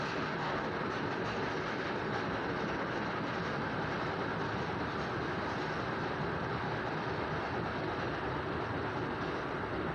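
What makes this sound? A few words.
train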